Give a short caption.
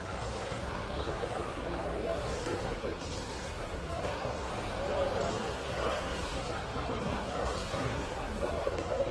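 Electric RC touring cars racing around an indoor track in an echoing gym hall: a steady wash of motor and tyre noise.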